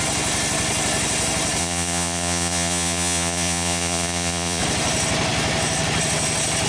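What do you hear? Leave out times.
Band sawmill running with its blade cutting through a hard jamblang (Syzygium cumini) log, a steady machine drone with a high hiss.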